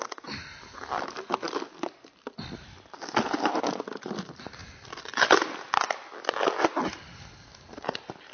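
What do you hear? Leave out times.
Clear plastic paint protection film being peeled off a truck's painted hood and bunched up in the hand, crinkling in irregular bursts.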